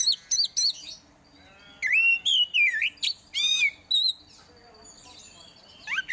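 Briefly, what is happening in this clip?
Oriental magpie-robin of the white-bellied 'kacer poci' form singing loudly.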